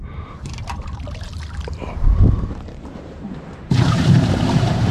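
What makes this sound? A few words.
water pouring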